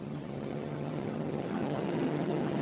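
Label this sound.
ocean surf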